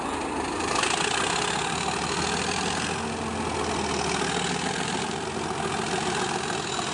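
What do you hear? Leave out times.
Class 37 diesel locomotives' English Electric V12 engines running hard under power.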